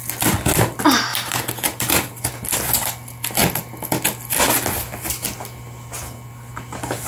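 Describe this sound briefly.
A knife blade cutting through packing tape and cardboard along the seam of a large box, giving irregular sharp clicks and scrapes, with cardboard flaps rustling as the box is handled.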